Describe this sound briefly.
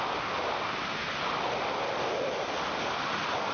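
BMW G650GS single-cylinder motorcycle engine running under way, its revs dropping and climbing several times with throttle and gear changes, under heavy wind noise on the microphone.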